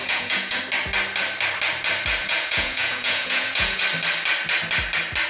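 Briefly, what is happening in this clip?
Chipping hammer tapping slag off a stick-weld bead on a thin 1.3 mm steel box section.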